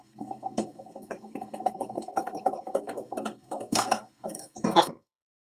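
Screwdriver turning a terminal screw to tighten a wire loop on an electrical outlet: a run of small irregular clicks and scrapes of metal, with a few sharper clicks. The sound cuts off suddenly about four and a half seconds in.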